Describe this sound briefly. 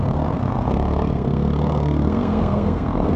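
Sport quad's engine, heard close up from on board, revving up and down as it is ridden hard through corners and straights, over a steady rush of wind and dirt noise.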